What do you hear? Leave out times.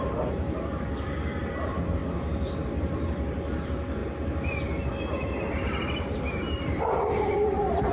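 Birds chirping and whistling.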